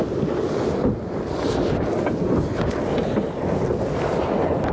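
Strong wind buffeting the microphone over the rush of water along a J70 sailboat's hull as it sails fast close-hauled, with short splashes of spray now and then.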